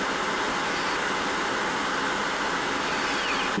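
A steady, even hiss of background noise with no distinct events in it.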